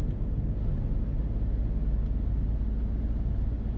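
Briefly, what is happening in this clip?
Steady low rumble of a Suzuki Hustler kei car's three-cylinder engine and tyre noise while driving, heard inside the cabin.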